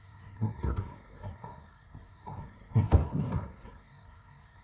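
Kitchen cupboard doors being opened and shut: a few knocks and clicks about a second in, then a louder cluster of knocks around three seconds in.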